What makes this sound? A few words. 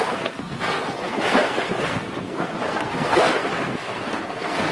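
bow wave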